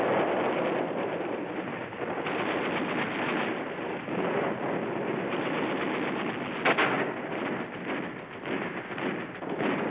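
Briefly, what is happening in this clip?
Gunfire on a battle soundtrack: scattered shots over a constant harsh din.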